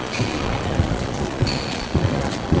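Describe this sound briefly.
Irregular footsteps knocking on paving stones, over faint indistinct voices.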